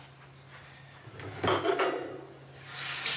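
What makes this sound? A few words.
water tap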